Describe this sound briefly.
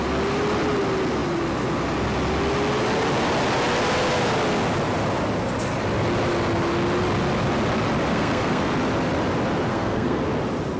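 Fire engine's diesel engine running and revving.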